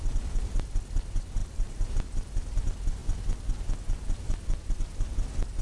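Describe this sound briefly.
Oil paint being mixed on a palette.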